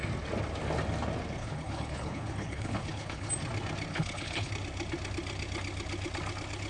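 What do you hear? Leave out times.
Ruston Bucyrus 19-RB cable-operated face shovel working: its engine runs steadily under load, with sharp metallic knocks from the machinery.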